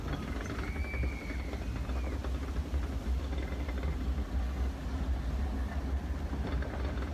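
Log flume boat being carried up the lift hill: a steady mechanical rumble and rattle from the lift conveyor. A faint high squeal comes in briefly about half a second in.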